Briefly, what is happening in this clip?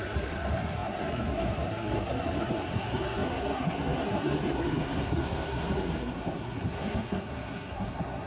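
JR Ome Line E233-series electric commuter train running past, with a steady rumble of wheels on rail and a faint rising whine.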